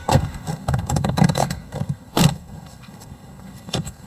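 Plastic speaker grille cover on a Toyota Camry dashboard being pried up, its retaining clips popping loose in a string of sharp clicks and snaps, the loudest about halfway through.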